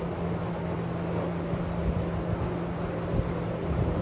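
Chairlift drive machinery running: a steady mechanical hum with a constant low tone under a dense rushing noise.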